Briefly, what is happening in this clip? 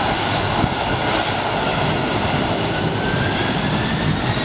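Boeing 767-300ER freighter's two turbofan engines spooling up to high thrust on the takeoff roll.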